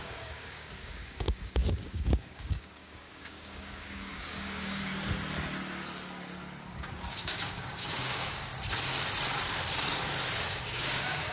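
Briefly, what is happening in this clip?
Honda Prima motorcycle's small four-stroke single-cylinder engine running with Fanta in its crankcase in place of engine oil, which the owner says makes it sound rougher than usual.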